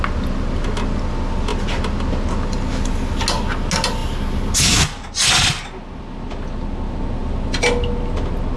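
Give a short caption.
Eight short hisses of compressed air from a blow gun, in four pairs, blown back up a fuel line into the tank to clear debris clogging the tank's outlet filter screen. Between the blasts, fuel trickles down into a metal drain pan.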